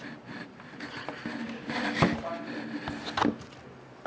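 Cardboard box and packaging being handled: rubbing with a few sharp knocks, the loudest about two seconds in.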